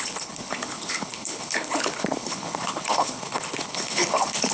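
Bathwater dripping and splashing lightly in a plastic infant bathtub, in irregular small drips, the sharpest a little under three and a half seconds in.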